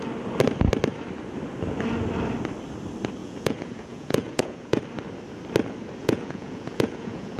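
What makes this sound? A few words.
fountain firework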